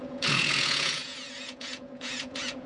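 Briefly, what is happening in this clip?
Tool work on a Volvo VNL760 truck's engine.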